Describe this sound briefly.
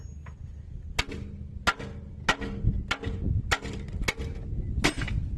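Steel dump-truck tailgate being struck with a metal bar to free it.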